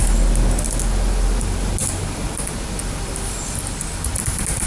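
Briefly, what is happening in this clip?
Computer keyboard typing in quick runs of keystrokes with short pauses between them.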